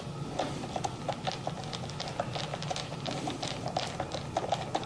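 Screwdriver tightening a motorcycle battery terminal screw: a run of quick, light clicks, about four or five a second, with a sharper click about half a second in.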